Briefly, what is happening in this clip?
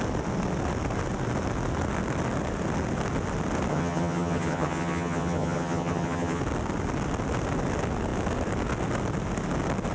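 Motorcycle engine running at a steady cruise under heavy wind rush over the microphone.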